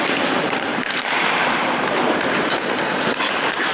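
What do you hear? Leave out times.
Ice hockey play: skate blades scraping and carving on the ice, with frequent sharp clacks of sticks on the ice and puck, over a background murmur of voices in the rink.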